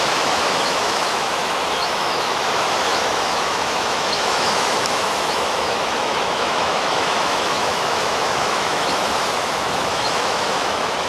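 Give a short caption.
Steady rushing of sea surf breaking on the beach.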